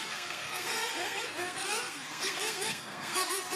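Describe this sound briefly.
Several nitro RC buggy engines racing at once, their overlapping engine notes constantly rising and falling as the cars throttle up and brake around the track.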